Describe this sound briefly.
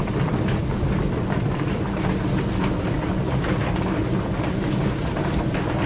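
A machine running steadily with a low hum under a constant crackling hiss.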